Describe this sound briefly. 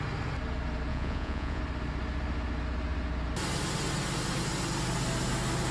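Wood-Mizer LT15 Wide portable band sawmill running steadily, its engine driving the band blade through a log.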